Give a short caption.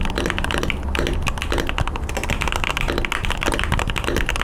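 Fast typing on a Keychron Q1 custom mechanical keyboard fitted with Gateron Milky Black and Boba U4T switches: a dense run of high-pitched popping keystrokes with deeper spacebar strokes among them.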